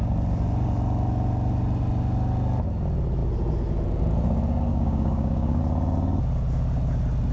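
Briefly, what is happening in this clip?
Harley-Davidson bagger's V-twin engine running under way.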